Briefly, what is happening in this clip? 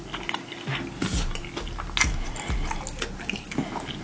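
Close-miked chewing of a mouthful of fried corned beef egg roll: irregular wet mouth clicks and smacks.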